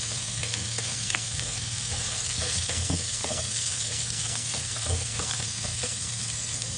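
Shredded chicken, onion and carrot sizzling in a wok while a wooden spatula stirs them, with frequent short scrapes and taps of the spatula against the pan over a steady hiss of frying.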